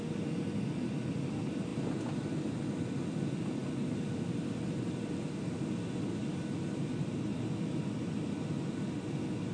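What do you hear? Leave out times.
Airliner cabin noise during the approach: the steady roar of the engines and rushing air, with a droning tone riding on top, unchanging throughout.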